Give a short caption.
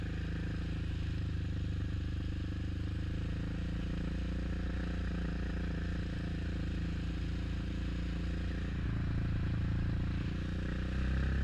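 Motorcycle engine running steadily at low speed, heard from the bike itself.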